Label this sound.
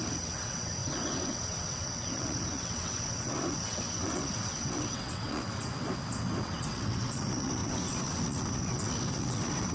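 insects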